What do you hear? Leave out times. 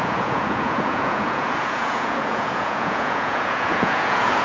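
Busy road traffic, with several vehicles passing one after another in rising and falling swells.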